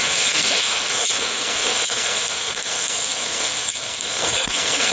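Tall grass stalks rustling and swishing as a person pushes through them, over a steady high hiss, with one sharp snap near the end.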